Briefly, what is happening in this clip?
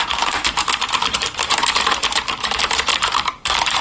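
Mechanical keyboard with clicky Cherry MX Blue switches typed on fast and hard: a dense, continuous clatter of keystrokes, broken only by a few brief pauses.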